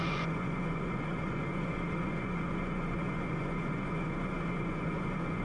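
Piper Meridian M500's Pratt & Whitney PT6A turboprop and propeller droning steadily in flight, with a constant low hum running under it.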